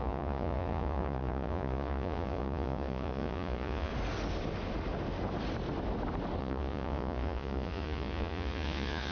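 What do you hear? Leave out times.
Steady wind buffeting the microphone of a motorcycle being ridden along a road, with the bike's running engine and road noise underneath.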